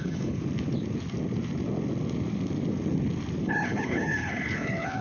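Steady wind rushing over the microphone of a moving bicycle, with a rooster crowing once near the end: a call of several held notes that drops in pitch at the close.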